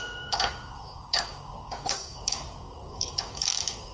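Small ratchet with a T30 Torx bit clicking as it tightens the screw that holds the cam position sensor in a VW 2.5 five-cylinder's cylinder head. The clicks are separate and sharp at uneven intervals, the loudest a little over one and a half seconds in, with a short flurry of metal clinking near four seconds.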